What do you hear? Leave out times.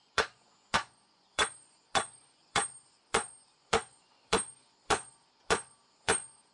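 Steel hammer driving nails into wooden boards.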